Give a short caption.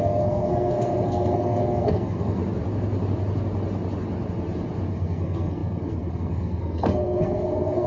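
Colormaq LCA12 top-loading washing machine turning its basket.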